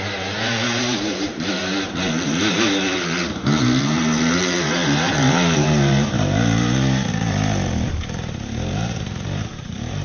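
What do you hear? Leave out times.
KTM EXC two-stroke dirt bike engine revving up and down as it is ridden, its pitch rising and falling over and over.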